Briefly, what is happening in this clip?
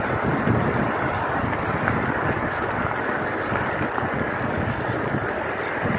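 Bicycle riding noise: wind and tyres rolling on pavement, with rattling and knocks from bumps.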